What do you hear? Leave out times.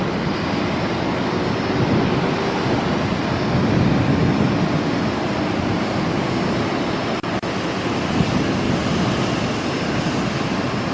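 Jet engines of a twin-engine airliner climbing out after takeoff, a steady roar.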